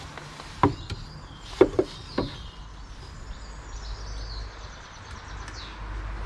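Four light knocks and clacks between about a half and two seconds in, from hard objects being handled. Then a faint, steady low rumble of outdoor background.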